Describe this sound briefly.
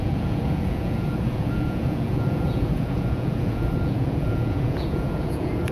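Vehicle reversing alarm sounding a steady run of short high beeps over a continuous low engine rumble.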